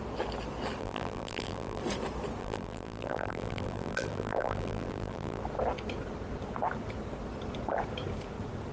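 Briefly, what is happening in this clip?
Close-miked chewing with small crunches as the last fried scraps are picked from the plate and eaten.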